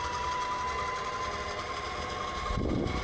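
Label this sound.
alternator test bench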